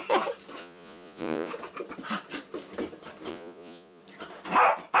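A basset hound and a labradoodle play-fighting: bursts of growling and scuffling on bedding, with a few loud, short barks about four and a half seconds in.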